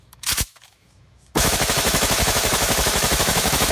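A single gunshot, then after about a second a long, rapid burst of fully automatic gunfire lasting about two and a half seconds, its shots evenly spaced at roughly a dozen a second.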